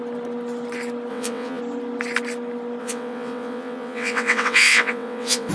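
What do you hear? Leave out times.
Light, spaced clicks and taps of a plastic trigger portion scoop dropping batter into small plastic moulds, over a steady electrical hum.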